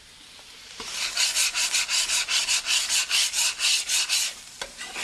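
Flat top griddle surface being scraped in quick, even back-and-forth strokes to lift caked-on residue softened with water. The strokes start about half a second in and stop just before the end.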